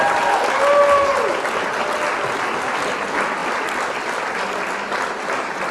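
Crowd applauding, a dense patter of many hands clapping, with a few voices calling out in the first second or so; it slowly fades away near the end.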